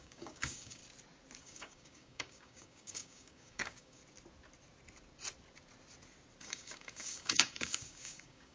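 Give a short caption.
A sheet of paper being folded by hand into an origami airplane: soft rustling and scraping as creases are pressed flat, broken by scattered sharp taps and crinkles at irregular moments.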